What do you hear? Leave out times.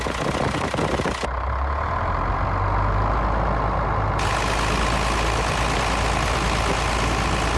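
Hino 500 dump truck's diesel engine idling steadily, heard close up at the open oil filler.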